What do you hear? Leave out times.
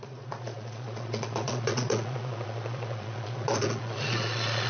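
Laptop keyboard keys clicking as someone types in short runs.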